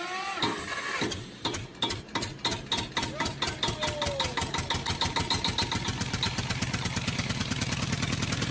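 A small engine starting up and running, its putt-putt beats quickening steadily.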